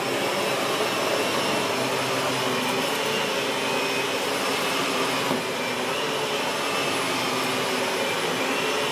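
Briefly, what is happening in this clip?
Miele S7510 bagged upright vacuum cleaner running steadily while it is pushed back and forth over carpet.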